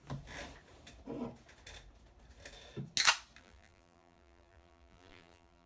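An aluminium Coca-Cola can being handled, with a few light knocks and rubs, then a sharp crack with a short fizz about three seconds in as its pull tab is snapped open.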